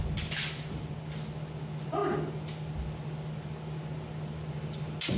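Kendo practice: sharp clacks of bamboo shinai strikes and stamping feet on a wooden floor, with a short kiai shout a little after one and a half seconds in and a loud strike with a stamp near the end. A steady low hum runs underneath.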